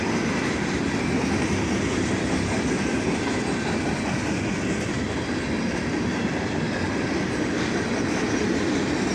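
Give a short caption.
Freight cars rolling past close by: a loud, steady rumble of steel wheels on rail with the clickety-clack of wheels over the rail joints.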